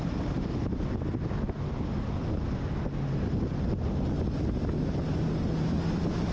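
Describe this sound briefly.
Heavy wind buffeting on the microphone of a hood-mounted camera on a moving car, with the Dodge Challenger R/T's 5.7 HEMI V8 running faintly beneath it, its pitch shifting a little now and then.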